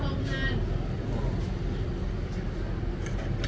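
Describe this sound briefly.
Bus terminal ambience.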